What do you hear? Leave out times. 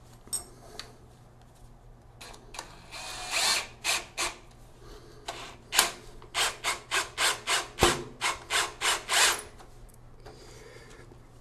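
Ryobi cordless drill driving the mounting screw of a brass shower slide-bar bracket into the tiled wall.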